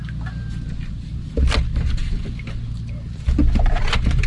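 Handling noises aboard a small wooden outrigger boat as a fishing line is hauled in by hand: knocks and clicks against the boat, in two louder stretches, about one and a half seconds in and near the end, over a steady low rumble.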